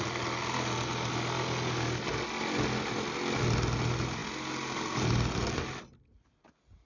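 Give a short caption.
Cordless sheet sander running against a plywood panel, a steady buzzing motor with the pad scrubbing the wood.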